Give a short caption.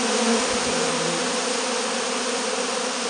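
Many honeybees buzzing in a steady hum as they swarm over a honey-smeared uncapping fork, licking it clean.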